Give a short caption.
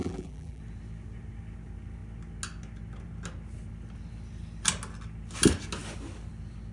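Small metal clicks and taps of a steel range-cord clamp being handled against the range's sheet-metal back panel while its screws are started with a screwdriver.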